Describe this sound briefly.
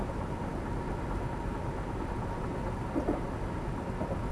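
Steady low road and engine rumble inside the cabin of a Cadillac SRX cruising at about 60 mph.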